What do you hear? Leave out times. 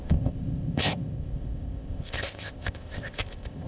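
Paper raffia yarn rustling and crackling as it is worked with a crochet hook in single crochet, with scattered small clicks and a few sharper ticks.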